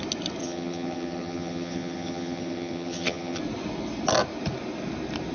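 A few light plastic clicks of LEGO bricks being handled, with one louder click or knock about four seconds in, over a faint low steady hum.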